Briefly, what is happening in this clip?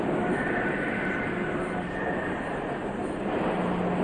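Drone piece made from processed factory field recordings from a car assembly plant: a dense, steady wash of mechanical noise.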